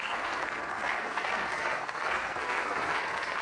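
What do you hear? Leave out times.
Members of a parliament applauding: dense, steady clapping from many hands that breaks out all at once.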